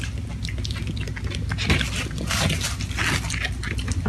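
Mini piglet rooting and mouthing at cloth with its snout: short, irregular sniffing and chewing sounds, the strongest a little over halfway through.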